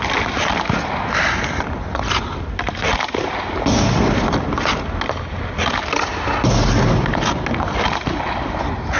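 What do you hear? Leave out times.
Ice hockey practice on the rink surface: a stick blade repeatedly clacks against pucks, and skate blades scrape the ice.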